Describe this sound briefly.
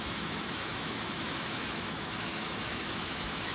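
Dryer-vent cleaning vacuum running steadily, a loud rushing roar with a faint steady hum, pulling lint from the vent.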